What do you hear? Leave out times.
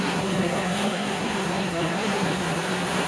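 Airbus H145 (EC145 T2) rescue helicopter flying overhead.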